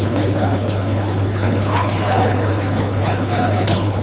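Indistinct murmur of voices over a steady low hum, with one sharp click just after the start and another near the end.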